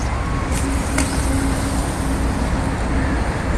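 Steady low outdoor background rumble, with a faint steady hum through the middle and a couple of faint ticks.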